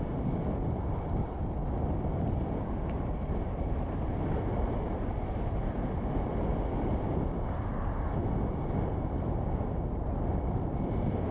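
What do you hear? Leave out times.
Steady loud rush of wind over a helmet-mounted camera's microphone, mixed with mountain bike tyres rolling over a dirt trail on a fast ride.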